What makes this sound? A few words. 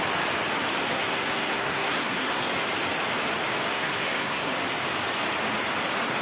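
rain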